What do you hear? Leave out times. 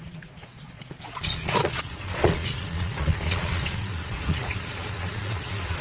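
Scattered light clicks and taps.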